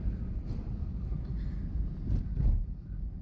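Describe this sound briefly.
Car road noise heard from inside the cabin.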